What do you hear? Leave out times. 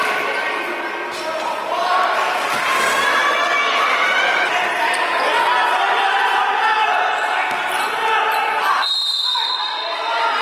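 Basketball dribbled on a hardwood gym floor under the echoing, overlapping voices of players and spectators.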